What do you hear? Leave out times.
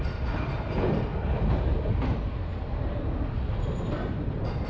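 Vintage Milan tram running along street track on Line 1, heard on board: a steady rumble of wheels and running gear.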